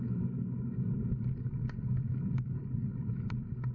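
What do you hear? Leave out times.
Steady loud rumble of wind and tyre noise from a camera riding on a mountain bike over gravel and dirt trail.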